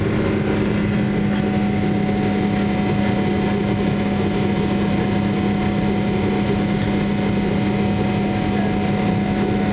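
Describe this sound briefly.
Jet airliner cabin noise during the climb after takeoff.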